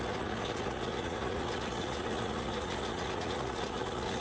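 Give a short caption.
Zetor 16145 tractor's six-cylinder diesel engine running under load while pulling a grass loader wagon.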